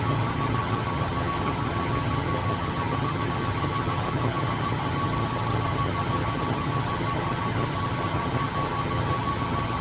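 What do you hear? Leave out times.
Steady electrical appliance hum: a strong low hum with a fainter high whine over a constant hiss, unchanging throughout.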